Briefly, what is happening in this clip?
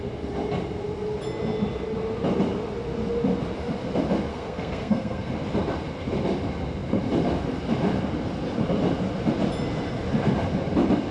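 Toyo Rapid Railway 2000 series electric train heard from the driver's cab as it pulls away and runs at speed through a tunnel and out into the open. A traction-motor whine climbs in pitch as it gathers speed, over steady rail rumble and the clatter of wheels over rail joints.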